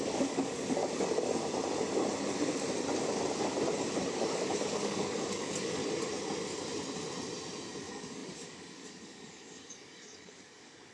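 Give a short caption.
Hussain Sagar Express passenger coaches rolling past on the nearby track: a steady rumble of wheels on rail that slowly grows louder.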